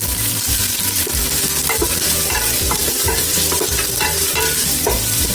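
Ginger strips sizzling in hot cooking oil in a stainless steel pot, with repeated knocks and scrapes of stirring against the pot.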